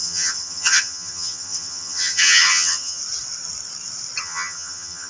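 A spoon scraping food onto a glass plate: three short scrapes over a steady hiss.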